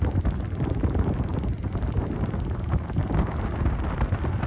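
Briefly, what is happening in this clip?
Wind buffeting the microphone aboard a boat under way, a steady low rumble.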